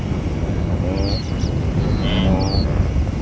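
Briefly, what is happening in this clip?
A running herd of wildebeest: a dense, low drumming of many hooves.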